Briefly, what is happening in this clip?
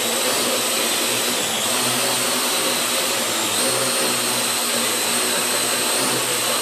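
Parrot AR.Drone quadcopter in flight: its four electric motors and propellers give a steady high whine.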